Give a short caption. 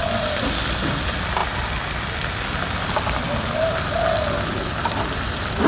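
Water poured from a plastic cup into a hot pot of paella rice on a portable gas stove, giving a steady sizzling hiss.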